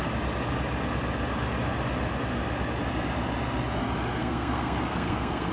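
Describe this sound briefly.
Crown Sumo rice combine harvester's diesel engine running steadily and loudly as the machine moves through standing rice.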